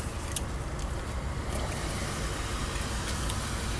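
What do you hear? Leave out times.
Paper food wrapper crinkling and rustling in short crackles, over the steady low hum of the car idling.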